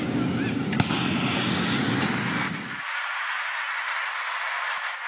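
A low rumble with a single sharp click, cut off suddenly about three seconds in. After the cut comes the steady hiss of a gas torch flame heating rusty steel rake teeth.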